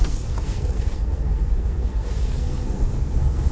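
Steady low rumble of a car driving slowly through town traffic: road and engine noise heard from inside the cabin.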